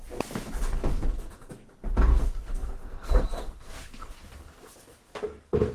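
A cardboard box and its packaging being handled as a tablet is unpacked: a series of soft knocks, scrapes and rustles, about six of them spread through the few seconds, with a quieter pause near the end.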